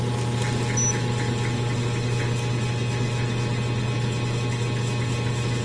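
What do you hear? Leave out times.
Steady low electrical hum from inside a homemade refrigerator incubator.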